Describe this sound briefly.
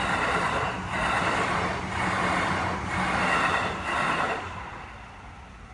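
JR Jōban Line E531-series electric train passing over a level crossing.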